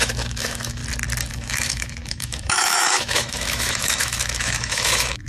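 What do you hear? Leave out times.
Hard wax beads rattling and clattering in a metal bowl as a plastic scoop stirs and lifts them.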